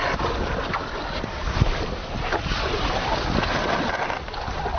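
Water churning and splashing as elephants go down a riverbank into a river.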